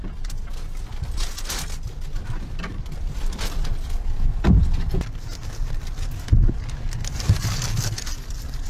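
Rustling and scattered light knocks and clicks of thin bamboo sticks being handled and laid on bare earth, over a steady low rumble.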